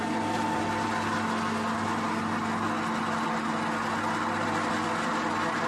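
Small flat-die feed pellet mill, driven by an electric motor, running under load: a steady hum under a loud, even grinding noise.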